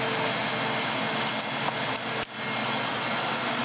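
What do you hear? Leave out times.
Two-stage plastic recycling extruder line running.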